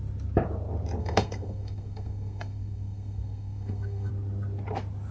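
Three sharp clicks and a few fainter ticks from working the controls of an HO model railway, over a steady low hum.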